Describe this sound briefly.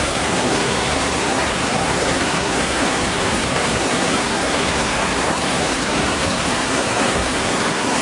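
Steady, even hiss of outdoor noise, with a few short sharp pops of distant fireworks bursts, some in quick clusters.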